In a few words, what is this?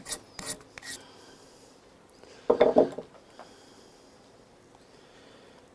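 knife scraping wood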